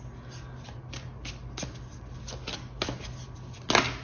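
Tarot deck being shuffled by hand: an irregular run of quick, light card snaps and taps, with a sharper snap near the end.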